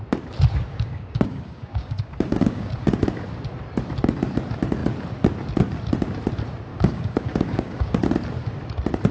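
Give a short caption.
Aerial fireworks display: shells bursting in quick succession with crackle.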